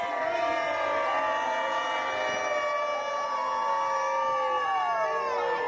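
A crowd of guests cheering and whooping, with many long, drawn-out shouts overlapping one another.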